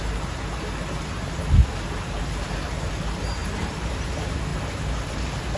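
Steady outdoor background noise, an even hiss with a low rumble, with one brief low thump about two seconds in.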